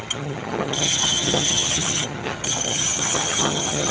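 Fishing reel's drag giving line with a high, steady whine as a hooked Atlantic halibut runs. The whine starts about a second in, stops briefly past the halfway point, then starts again.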